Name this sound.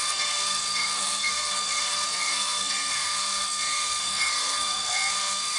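milling machine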